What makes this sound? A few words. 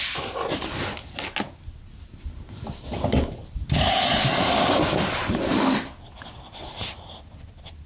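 handling noise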